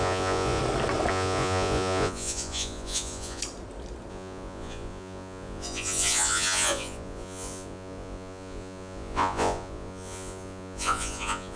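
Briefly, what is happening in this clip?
Kitchen cooking sounds: a wooden spoon stirring a pot of boiling liquid, a few spoon clicks and a short pour in a quieter stretch.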